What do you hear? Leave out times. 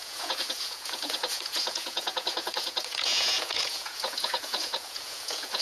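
Newborn standard poodle puppies suckling at their mother: a dense, irregular run of quick wet smacking clicks, with a few brief squeaks.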